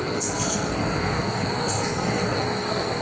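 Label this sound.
animal chirp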